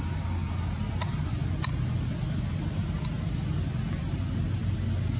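Steady low rumble of a motor vehicle or traffic, with a constant high-pitched whine over it and a few sharp clicks, the loudest about one and a half seconds in.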